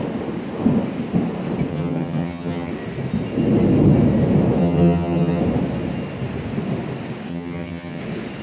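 Thunder rumbling, swelling about three seconds in and slowly dying away toward the end. A high chirp repeats a few times a second throughout.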